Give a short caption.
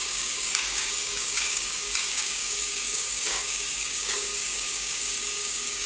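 Lego Technic Great Ball Contraption module running: a steady, faint motor whir with a hiss, broken by a few sharp clacks of plastic balls.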